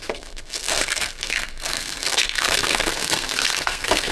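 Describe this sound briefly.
Clear protective plastic film being peeled off new aftermarket headlight lenses, crinkling and crackling throughout with many small sharp snaps.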